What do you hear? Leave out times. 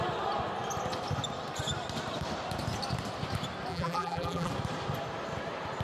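Indoor volleyball play: repeated thuds of the ball being struck and bouncing on the court, with sneaker footfalls and players' voices calling out.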